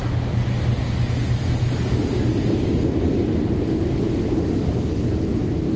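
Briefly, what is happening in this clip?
Shinkansen passing at speed on the elevated viaduct overhead.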